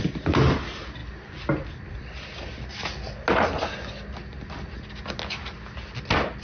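Hardcover picture book being handled on a wooden table: a sharp knock about half a second in, then the stiff pages being turned, with smaller knocks a few times after.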